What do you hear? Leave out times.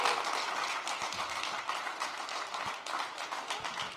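Audience applauding, the clapping slowly dying away.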